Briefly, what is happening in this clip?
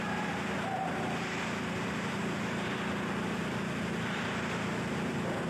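Typhoon wind and heavy rain on a metal-roofed covered gym: a loud, steady roar that swells several times in gusts.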